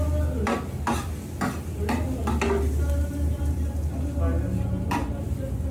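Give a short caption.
Knife blade chopping and scraping an egg and tomato filling on a hot steel griddle.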